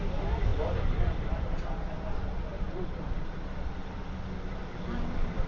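A parked coach's diesel engine idling with a steady low rumble, under indistinct chatter of people nearby.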